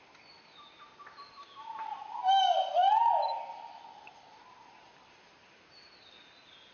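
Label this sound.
pheasant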